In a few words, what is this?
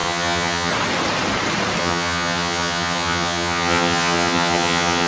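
waterfall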